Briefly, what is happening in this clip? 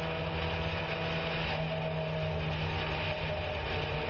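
Race car engine heard from on board, running hard at high revs under full throttle, its pitch drifting slowly up and down with speed, with a steady wind rush over the open cockpit.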